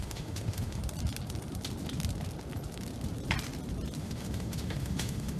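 Large bonfire of a couch and green brush burning: frequent sharp crackles and pops over a steady low rumble, with one louder pop just before three and a half seconds in.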